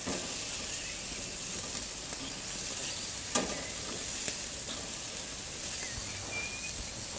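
Sausages sizzling on a charcoal barbecue grill while being turned with metal tongs, with a few short clicks from the tongs, the sharpest about three and a half seconds in.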